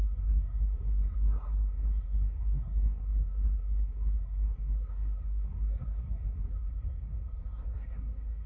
urk: staverse kade - the city, the country & me: opposite industrial harbour
tank ship manoeuvring in the harbour
the city, the country & me: june 11, 2013